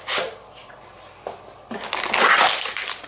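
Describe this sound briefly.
Soft rustles of paper and packaging being handled.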